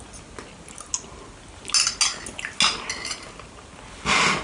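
Metal cutlery clinking against ceramic bowls as two people take a mouthful of spaghetti: a few sharp clinks about two to three seconds in. A short, soft breathy noise follows near the end.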